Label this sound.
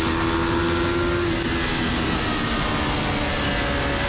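motorcycle engine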